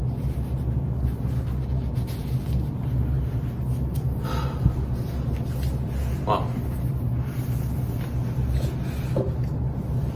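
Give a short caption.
Steady low hum of room background noise.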